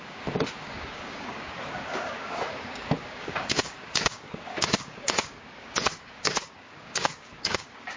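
Pneumatic nailer firing nails into a pine board: a series of sharp shots, a quick pair at the start, then a steady run of about one every half second through the second half.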